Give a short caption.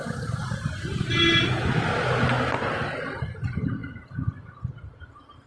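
Low engine rumble of a vehicle running nearby.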